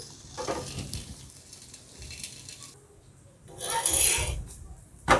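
Steel spoon and flat steel spatula scraping and clinking against a hot iron tawa as an aloo paratha is oiled and turned over. A brief scraping hiss comes about three and a half seconds in as the spatula slides under the paratha, followed by one sharp metallic clack.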